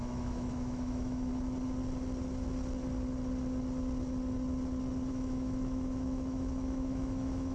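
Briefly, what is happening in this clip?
Kawasaki Ninja sport bike engine droning at a steady highway cruise, with wind rushing over the microphone. The engine note sags slightly.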